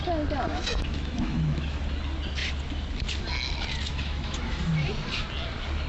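Outdoor background of faint, indistinct voices over a steady low rumble, with a sharp click about a second in and another about three seconds in.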